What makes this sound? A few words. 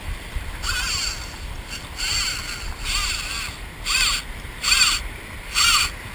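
fishing reel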